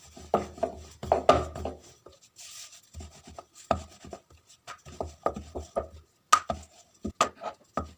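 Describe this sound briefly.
Wooden rolling pin rolling out parotha dough on a round wooden board: uneven back-and-forth strokes with a low rumble, broken by many sharp knocks of wood on wood.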